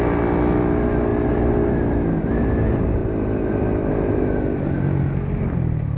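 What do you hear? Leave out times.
Yamaha MT-15 motorcycle's single-cylinder engine heard on board while riding, its revs rising and falling with the throttle.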